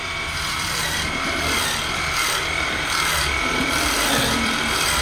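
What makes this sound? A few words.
hoof grinder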